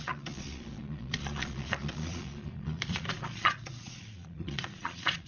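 Pages of a thick glossy photo book being turned by hand: a series of short paper rustles and flaps, the loudest a little past the middle.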